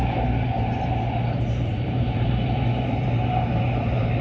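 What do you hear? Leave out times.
Steady interior running noise of a Taiwan High Speed Rail train travelling at speed: a constant low hum under an even rushing noise in the cabin.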